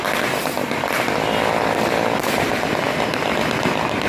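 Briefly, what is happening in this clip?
New Year fireworks and firecrackers going off in a dense, continuous stream of rapid cracks and pops.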